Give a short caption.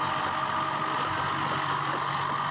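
Yanmar mini excavator's diesel engine running steadily as the machine travels on its crawler tracks, with the crunch of the tracks over the ground.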